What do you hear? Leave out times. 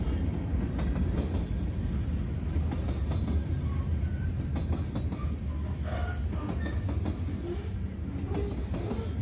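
Loaded covered hopper cars of a freight train rolling past, a steady loud rumble and clatter of steel wheels on the rails.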